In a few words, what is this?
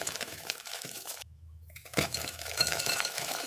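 gym chalk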